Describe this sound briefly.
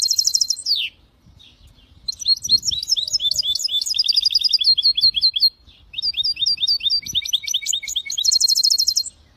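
Goldfinch × canary hybrid (a goldfinch mule) singing.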